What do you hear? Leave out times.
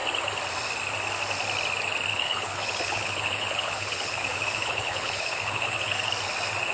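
Outdoor summer chorus of calling insects and frogs.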